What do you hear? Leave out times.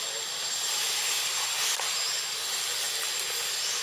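Forest ambience: a steady high insect drone.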